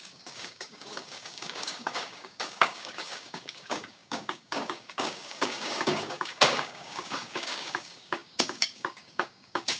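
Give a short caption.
Dry palm fronds and undergrowth rustling and crackling, with many sharp snaps and knocks, as palm leaves are cut with a long bladed pole and handled.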